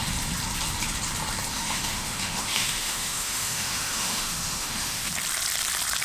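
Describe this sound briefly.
Sliced meat sizzling in oil in a frying pan over a small gas canister stove: a steady hiss with fine crackling.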